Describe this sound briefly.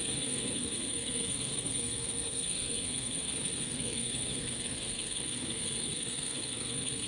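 TQ-B-500 maxi roll paper making machine line running, with a steady high-pitched whine over a continuous rapid whirr.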